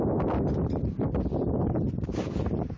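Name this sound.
tool handling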